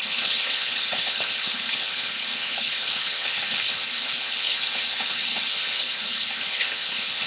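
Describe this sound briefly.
Food cooking on the stove: a steady, even hiss of sizzling or steaming.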